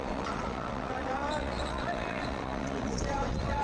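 Footballers shouting and calling to each other during play, with a few sharp thuds of the ball being kicked, the loudest near the end.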